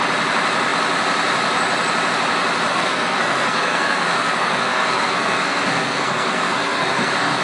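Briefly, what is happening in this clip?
Fire engine's diesel engine running steadily, a constant hum with several held tones that does not change.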